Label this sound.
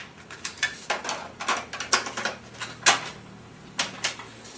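handling noise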